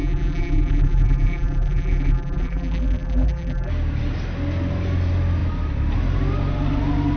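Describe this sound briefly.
Heavy diesel truck engine idling with a steady low rumble.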